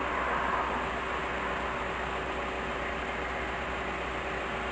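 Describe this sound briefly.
Two Class 37 diesel locomotives approaching, their English Electric V12 engines running as a steady drone that slowly grows louder.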